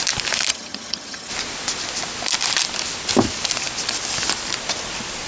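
O-Pee-Chee hockey cards being shuffled and sorted by gloved hands: a quick run of light cardboard clicks and flicks at the start, then two sharper snaps about halfway through and a duller tap just after.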